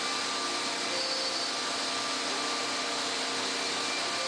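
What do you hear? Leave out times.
Weeke BP 155 CNC machining center running: a loud, steady whir with several steady whining tones.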